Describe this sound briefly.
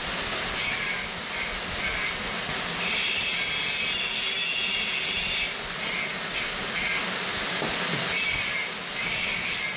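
Electric arc welding on steel: the arc crackles and sputters in uneven bursts over a steady high-pitched whine.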